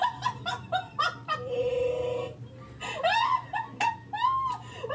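A woman laughing hard, ending in a run of short rising-and-falling peals about every half second.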